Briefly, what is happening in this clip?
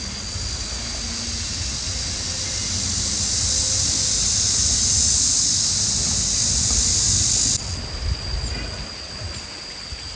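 Insects buzzing outdoors.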